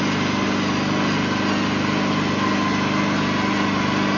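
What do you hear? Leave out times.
Steady electric hum of a VelaShape-type vacuum body contouring machine running, its vacuum pump feeding the roller handpiece. A low drone with a fainter, higher whine above it.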